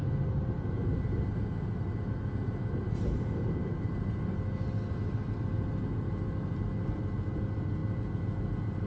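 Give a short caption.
X73500 diesel railcar: its steady engine and running noise heard on board as it rolls into the halt.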